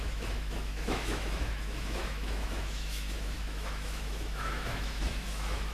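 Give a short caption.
Steady low hum and hiss of room noise in a training hall, with a few faint soft rustles and knocks from two people gripping and stepping on the wrestling mats.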